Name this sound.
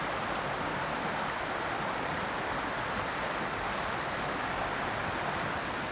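stream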